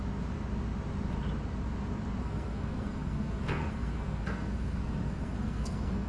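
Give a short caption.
Steady low hum.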